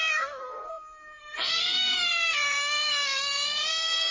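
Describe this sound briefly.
Kitten meowing over and over.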